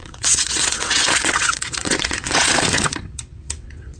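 A hockey card pack wrapper being torn open and crinkled by hand: a crackling rustle that starts about half a second in, peaks near three seconds and stops shortly before the end.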